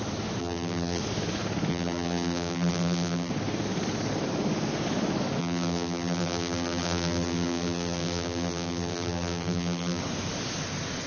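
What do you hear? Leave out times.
Marine One, a Sikorsky VH-3 Sea King helicopter, running on the ground with its turbine engines whining.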